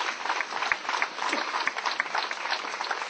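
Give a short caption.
Audience applauding.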